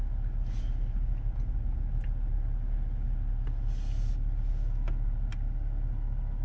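2019 Jeep Wrangler Rubicon's engine idling steadily, heard inside the cabin as a low rumble. A few faint clicks and a short hiss about three and a half seconds in.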